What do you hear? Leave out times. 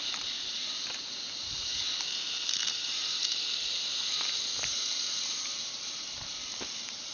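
A K'NEX ball machine running: a steady high motor whine under irregular clicks and clatters of plastic balls knocking along the track and through the mechanism.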